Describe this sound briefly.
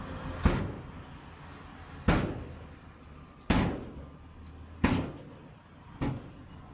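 A heavy diesel earthmoving machine runs with a low rumble.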